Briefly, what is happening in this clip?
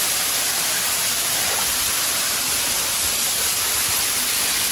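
Artificial waterfall pouring into a hot spring pool: a steady rush of falling water.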